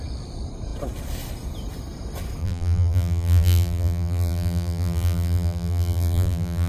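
Low, steady engine hum that sets in about halfway through and holds, with a few faint clicks before it.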